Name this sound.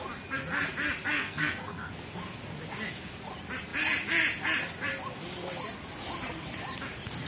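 duck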